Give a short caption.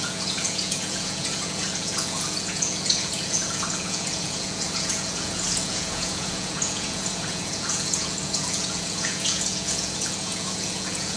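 Reef aquarium water trickling and dripping steadily with small scattered splashes, over a steady low hum.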